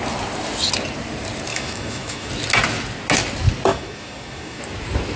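Black grape bunches being picked off a vine by hand: a handful of sharp clicks and snaps in the middle, with quiet handling between them.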